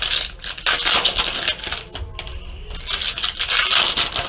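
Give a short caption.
Foil trading-card pack wrappers crinkling and tearing as packs are opened by hand, in irregular bursts with short pauses.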